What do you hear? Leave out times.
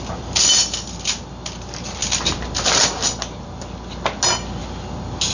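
Irregular clinks, knocks and rattles of hand handling: hatching eggs and gear being picked up and set into the racks of a wine fridge used as an incubator. A few of the knocks ring briefly.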